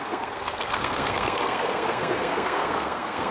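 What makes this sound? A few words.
lake waves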